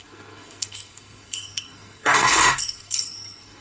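Metal parts of an Optimus Polaris Optifuel multifuel stove clinking and clicking as the stove is taken apart by hand, with one louder metallic clatter a little over two seconds in.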